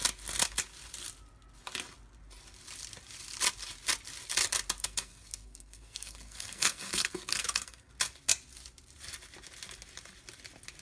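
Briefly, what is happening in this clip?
Scissors snipping through sheets of dry roasted seaweed, with the brittle sheets crackling and crinkling as they are cut and handled, including runs of rapid snips.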